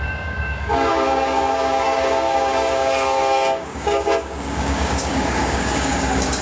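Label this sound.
train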